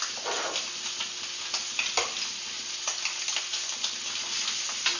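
Beef short ribs sizzling steadily as they sear in butter in a cast-iron skillet on high heat, with a few light clicks of metal tongs against the pan.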